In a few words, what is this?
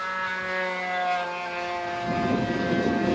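model airplane engine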